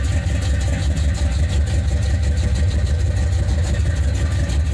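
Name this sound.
car engine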